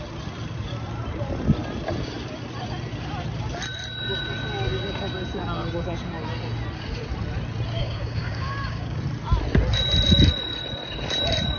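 A small metal bell rung once about four seconds in, its clear ring fading slowly, then rung several more times in quick succession near the ten-to-twelve-second mark, over a steady background hum and faint voices.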